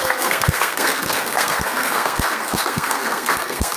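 Audience applauding, with a dozen or so dull low thumps mixed in.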